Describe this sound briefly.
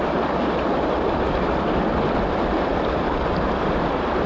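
Mountain stream flowing, a steady rushing noise.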